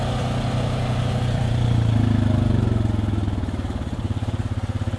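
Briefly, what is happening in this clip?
Side-by-side UTV engine running steadily as the vehicle drives along a dirt trail, heard from inside the cab.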